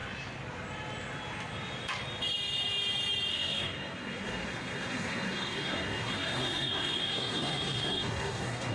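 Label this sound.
vehicle horn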